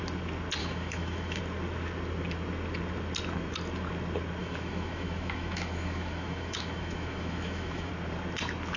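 Close-up eating sounds: short, sharp bites and mouth clicks from chocolate-and-almond-coated ice cream bars being eaten, coming singly at irregular intervals, over a steady low hum.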